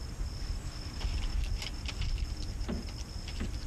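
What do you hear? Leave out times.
Wind rumbling on the microphone, with scattered light clicks, taps and rustles of window-tint film being handled and smoothed onto a truck door window, under a steady high-pitched drone.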